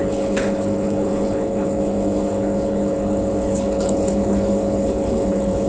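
Steady electrical mains hum with a few faint clicks, one about half a second in and two close together about four seconds in.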